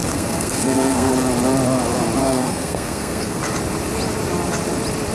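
A bee buzzing in flight, its pitch wavering as it moves about, loudest from about one to nearly three seconds in and fainter after that. A single sharp click comes just before the buzz fades.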